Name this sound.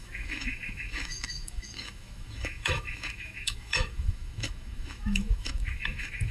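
bird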